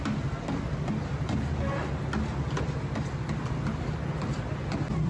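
A steady low engine-like hum, with scattered light knocks and clicks as thick gravy is scraped out of a plastic bucket into a large steel cooking pot.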